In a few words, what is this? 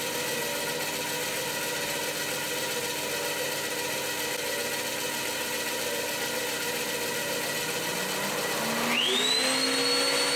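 bandsaw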